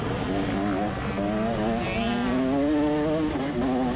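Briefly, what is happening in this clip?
Pit bike engine being ridden hard, its pitch climbing and dropping over and over as the throttle opens and shuts, over heavy wind rumble on the onboard camera.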